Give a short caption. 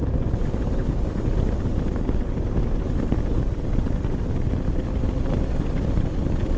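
Moto Morini X-Cape 650 parallel-twin engine running at a steady pitch while the motorcycle rides along at road speed, with heavy wind rush over the microphone.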